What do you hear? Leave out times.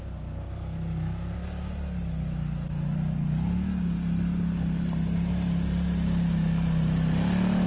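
Polaris Sportsman XP 1000 ATV's twin-cylinder engine pulling up a steep climb.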